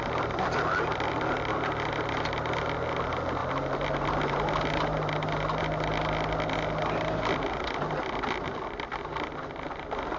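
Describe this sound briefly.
Jeep Wrangler's engine running under load while crawling up a dirt trail, heard from inside the cab. The engine note rises gradually.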